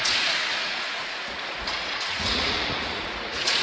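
Ice hockey play: a steady scraping hiss of skate blades on the ice, a few sharp clacks of sticks and puck, and a low thud about halfway through.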